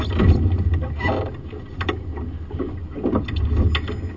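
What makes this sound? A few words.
outboard motor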